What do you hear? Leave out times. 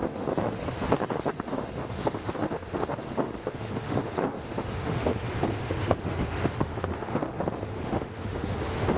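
Double-stack intermodal container cars of a CN freight train rolling past: a steady roar of steel wheels on rail with frequent clicks and clanks, and wind buffeting the microphone.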